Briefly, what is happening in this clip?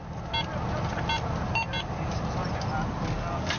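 Steady engine and road rumble inside a fire truck's cab while it drives.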